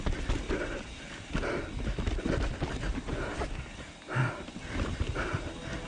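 Mountain bike rolling down a rough trail, with a constant rumble and rattle of clicks and knocks, and heavy breathing about once a second close to the chest-mounted microphone.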